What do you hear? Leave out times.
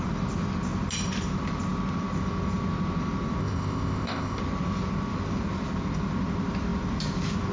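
Plastic garden-hose quick-connector and flushing-muff fittings being handled and pushed together, giving a few sharp clicks.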